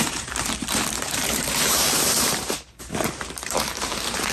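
Packaging crinkling and rustling as a rolled diamond painting canvas is taken out of its bag and unwrapped, with a brief break about two and a half seconds in.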